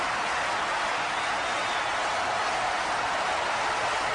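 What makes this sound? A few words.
noise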